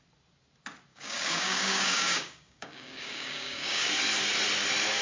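Cordless drill-driver driving a screw through a nylon strap hinge into a plastic cooler: a click, a motor run of about a second, a brief stop, then a longer run that builds up and keeps going.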